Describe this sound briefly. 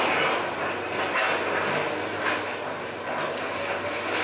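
Komatsu hydraulic excavator running steadily as it tears down a wood-frame house, with repeated irregular cracks and crunches of splintering timber and falling debris.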